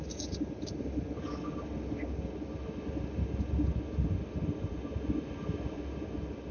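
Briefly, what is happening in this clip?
Steady low rumble and hiss of background noise.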